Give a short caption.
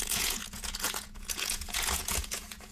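Foil wrapper of a football trading-card pack being torn open and crinkled in the hands.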